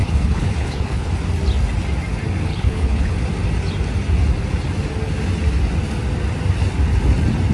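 Wind buffeting the microphone: a low, uneven rumble, with a few faint high chirps in the first half.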